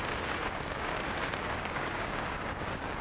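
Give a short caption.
Loud, steady wind rush buffeting the microphone of a camera riding on a HobbyKing SkyEye FPV plane in flight, mixed with the plane's electric motor and propeller.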